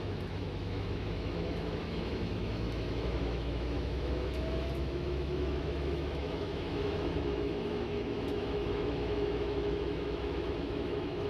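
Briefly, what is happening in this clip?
Scania N230UD OmniCity bus's five-cylinder diesel engine and drivetrain heard from inside the saloon while the bus is on the move.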